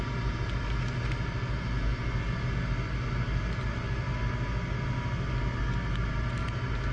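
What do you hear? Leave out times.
Steady mechanical hum with a hiss, with a few faint ticks.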